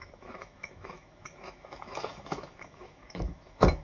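Crunchy oat granola clusters being chewed, with small crackling crunches. Near the end a metal spoon knocks twice in a glass bowl of granola and milk, breaking up the hard clusters.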